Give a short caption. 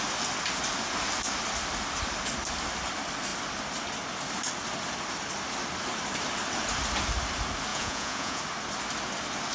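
Steady heavy rain falling, a constant hiss with scattered sharp drips and splats. Patches of low rumble come and go underneath.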